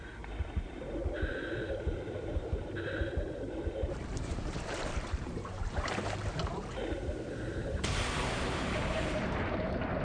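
Sea and boat noise: water rushing and splashing with wind, growing fuller about seven and a half seconds in, when a steady held tone enters.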